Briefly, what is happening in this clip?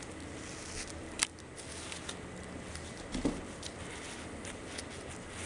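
Giant schnauzer chewing and tugging at a plush toy: scattered soft clicks and rustles of teeth on fabric.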